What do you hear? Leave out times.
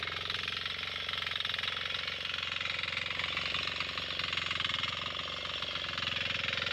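6 hp single-cylinder diesel engine of a walk-behind power weeder running steadily under load as the weeder cultivates the soil.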